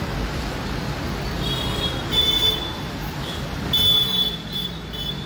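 Road traffic on a wet street, with a water tanker truck running past close by. Short high-pitched tones stand out about two and a half seconds in and again around four seconds in.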